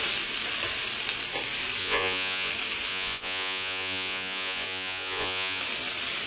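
Sliced red bell pepper and snow peas sizzling in hot oil in a skillet, a steady hiss as they are stir-fried until tender-crisp. A few light clicks of metal tongs against the pan come as the vegetables are tossed.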